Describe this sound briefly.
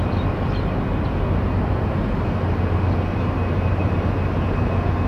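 Steady low drone of the WAN HAI 286 container ship's engine as it passes close by.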